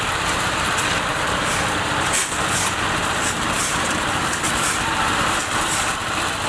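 A machine engine running steadily with a low hum, with a few short scraping noises over it.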